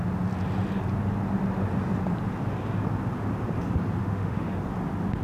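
Outdoor background noise with a low steady hum of distant road traffic, and one sharp click near the end.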